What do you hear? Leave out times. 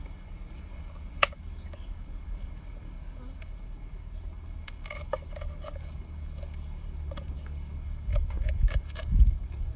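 A knife filleting a snakehead fish on a wooden cutting board: scattered light clicks and taps of the blade against the board and bone as it slices along the backbone, with a few dull low thumps.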